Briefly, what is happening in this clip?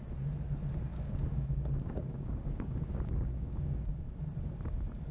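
Wind buffeting a bike-mounted camera's microphone over a steady low rumble of road-bike tyres on asphalt, riding in a racing pack.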